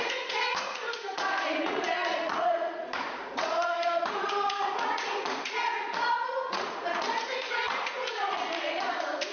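A group of women stepping: sharp claps and heel strikes on a hard floor, several a second, under women's voices chanting.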